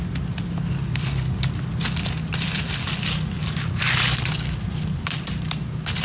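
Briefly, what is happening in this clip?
Dry fallen leaves and twigs rustling and crackling in irregular bursts as a kitten moves and plays in the leaf litter.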